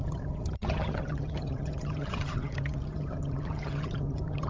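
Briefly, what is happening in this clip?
Outrigger boat's engine running steadily.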